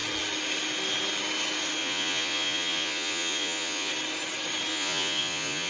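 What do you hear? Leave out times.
Table saw running steadily as thin wooden strips are ripped through it.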